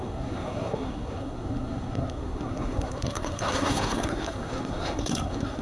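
Low wind rumble and water lapping around a small inflatable boat, with a few small clicks. A rustling swish comes about three and a half seconds in, and a single sharp knock near the end is the loudest sound.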